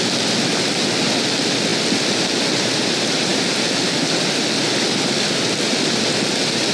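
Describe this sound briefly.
Steady rain falling on a lake's surface, a continuous even hiss, with a few sharp single ticks of drops.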